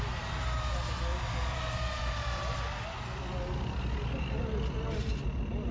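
Steady low rumble of racing engines running in the distance at a dirt track, with a short hiss about five seconds in.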